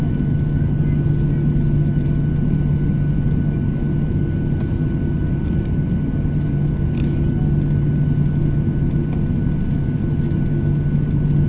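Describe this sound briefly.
Steady cabin noise of a jet airliner taxiing after landing, its engines at idle: a low, even hum with a thin steady high tone above it.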